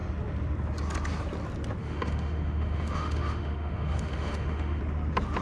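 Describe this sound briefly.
Water lapping against a fishing kayak's plastic hull, with small irregular clicks and knocks over a steady low rumble.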